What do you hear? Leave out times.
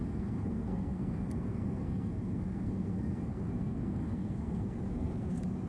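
Steady engine and airflow noise inside a jet airliner's cabin on final approach.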